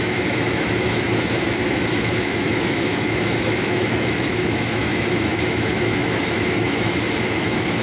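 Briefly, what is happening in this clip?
Compressed-air borewell drilling rig running steadily while boring, with air blowing the cuttings up out of the hole as dust. The noise is loud and unchanging, with a steady high whine over it.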